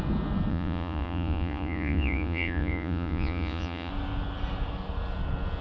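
Wind rumbling on the microphone, with the steady distant drone of the Zeta FX79 flying wing's brushless motor and 12x6 propeller overhead. A bird chirps a few quick notes around two to three and a half seconds in.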